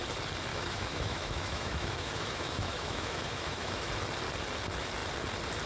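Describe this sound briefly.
Steady rain falling on a wet street and pattering on an umbrella overhead, with a few sharper drip ticks now and then.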